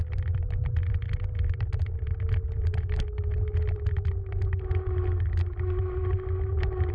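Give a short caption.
Beaster BS11 electric scooter riding over sand.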